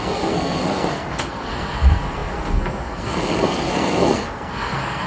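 A young boy snoring in his sleep: two slow, drawn-out snoring breaths about three seconds apart, with a short low thump between them.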